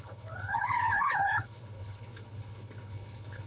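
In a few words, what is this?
chicken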